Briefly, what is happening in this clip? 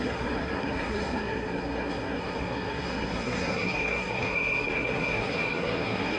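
GM-built diesel locomotive and its passenger coaches running past, a steady rumble of engine and wheels on rail.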